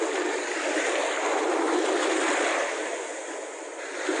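Small Baltic Sea waves washing up onto the sand at the water's edge, the surf swelling to its loudest a little past halfway through and then ebbing.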